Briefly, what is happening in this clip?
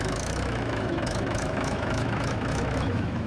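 Mahindra 575 DI tractor's four-cylinder diesel engine running under way through loose dirt, with scattered sharp knocks and rattles over the engine note.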